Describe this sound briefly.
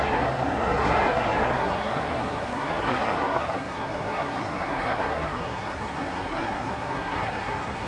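Engine running steadily outdoors.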